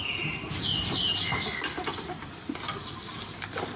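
A few short, high-pitched animal chirps, the third a little lower than the first two, over faint clicks and taps.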